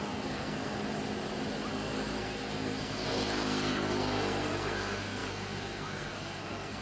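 A motor engine drones steadily in the background, swelling about three seconds in and then slowly fading, as a vehicle passing at a distance does.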